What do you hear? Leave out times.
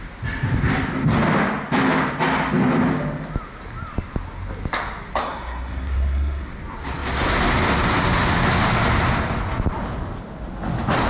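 Scattered knocks and thuds, with a couple of sharp clicks.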